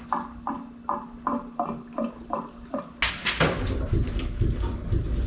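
Gasoline glugging as it pours from a plastic gas can into a car's fuel filler, about three glugs a second. About two and a half seconds in it gives way to rustling handling noise and a few knocks.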